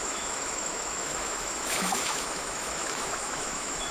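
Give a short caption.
Shallow river water running steadily, with insects keeping up a continuous high-pitched drone over it.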